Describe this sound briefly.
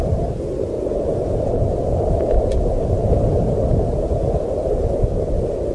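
Steady, deep rushing of wind as a night ambience, dull and low with nothing high in it.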